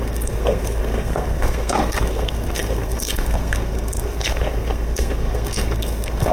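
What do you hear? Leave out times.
Close-miked chewing, with many small wet clicks and lip smacks, of a person eating rice and curry by hand, mixed with fingers squishing rice on a steel plate. A steady low hum runs underneath.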